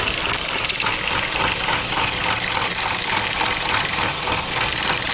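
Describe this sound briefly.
Milling machine cutting a keyway into a metal gearbox shaft with a 1¼-inch roughing end mill under flood coolant: a steady cutting noise with a fast, even rhythm.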